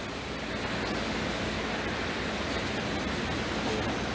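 Car frame straightener's pump running steadily, a loud even rushing noise, as its pulling tower moves.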